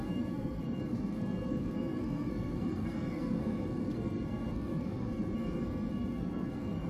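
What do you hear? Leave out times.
Inside the cabin of a Boeing 737-800 taxiing: a steady low rumble of its CFM56-7B engines at taxi power and the rolling airframe, with a steady high whine from the engines on top.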